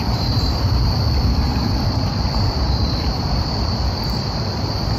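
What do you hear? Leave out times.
Outdoor insect chorus: a steady high-pitched trill that never stops, over a low background rumble.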